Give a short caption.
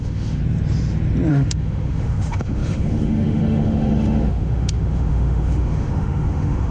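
Wind buffeting the microphone with a steady low rumble.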